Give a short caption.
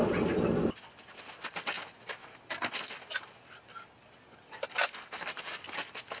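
Scattered sharp metallic clinks and rustles of tongs and crumpled aluminum scrap being fed into a crucible in a propane furnace.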